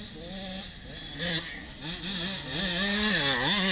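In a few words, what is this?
dirt bike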